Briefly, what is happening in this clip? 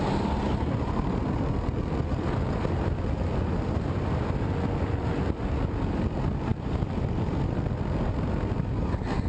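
Racing go-kart engine running continuously at speed, its pitch rising and falling gently with the throttle through the corners. It is heard from an onboard camera on the kart, with a heavy rumble underneath.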